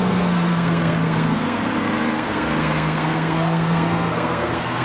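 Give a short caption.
Sports car engines, including a Porsche 911 GT3 and classic Ferraris, accelerating hard past one after another. Each engine revs up through the gears, with the pitch dropping at every upshift and climbing again.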